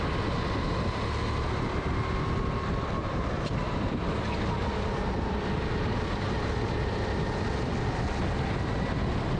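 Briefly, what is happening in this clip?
Honda GX270 single-cylinder four-stroke engine of a SODI RT10 rental kart running at speed, its pitch dropping and building again a few times as the revs change around the lap.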